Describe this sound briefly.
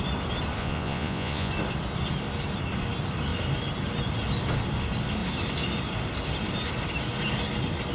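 A large flock of birds calling and chirping together in a dense, continuous chatter over a low steady rumble.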